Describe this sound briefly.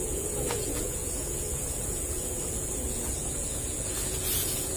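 Insects giving a steady high-pitched drone, with faint voices talking in the background.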